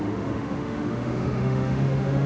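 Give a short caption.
Hyundai Atoz engine accelerating hard, heard from inside the cabin.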